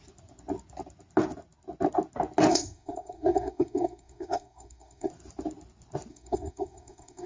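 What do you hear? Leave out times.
Hands working at the packing tape on a cardboard box: scattered scratches, taps and scrapes of fingers and tape on cardboard.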